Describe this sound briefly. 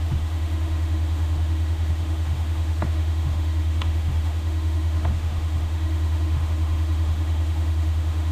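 Steady electrical mains hum from the recording setup, with a steady higher tone above it. A few faint short clicks are scattered through it.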